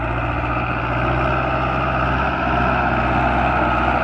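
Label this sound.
tractor engine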